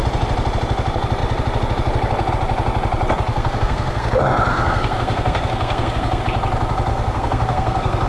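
Single-cylinder Kawasaki KLX dual-sport motorcycle engine running steadily.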